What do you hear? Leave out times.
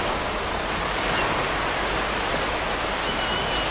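City ambience.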